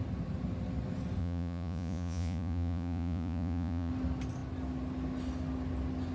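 Steady drone of a running motor: a constant low hum over a low rumble, unchanged throughout.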